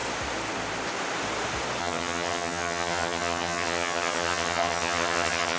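Steady rushing noise of surf washing on a sandy beach, even and unbroken, with a single sharp click about four and a half seconds in.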